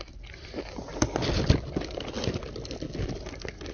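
Chip-shop paper wrapping crinkling and rustling as it is handled, faint and irregular, with a sharper crackle about a second in.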